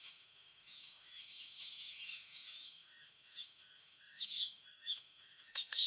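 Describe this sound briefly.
Birds chirping over a steady high-pitched whine, with a few sharp knocks of a digging blade striking the soil.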